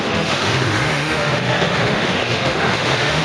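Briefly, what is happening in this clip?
Several motocross bikes running and revving in a large indoor arena, their engine noise dense and continuous.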